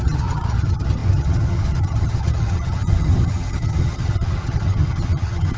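1920 Minneapolis steam traction engine working under load pulling a gang plow: a steady low rumble with faint knocks.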